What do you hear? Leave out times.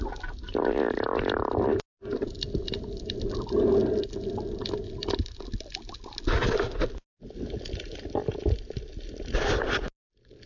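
Underwater sound through a camera housing: muffled water noise with a dense crackle of small clicks.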